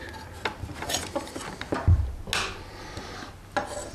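An alligator clip and its cable being handled and set down on a wooden workbench: a few light clicks and knocks, with a dull thud about two seconds in followed by the sharpest click.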